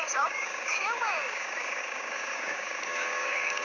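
A high-pitched voice making short sliding sounds over a steady hiss, followed by a steady hum with faint tones near the end.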